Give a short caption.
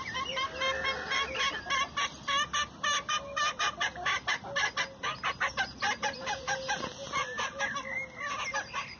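Bantam chickens clucking and calling in short curved notes while feeding. A fast run of clicks comes and goes over the calls.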